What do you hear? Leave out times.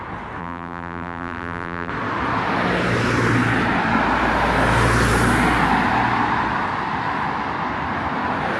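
Road traffic passing close by.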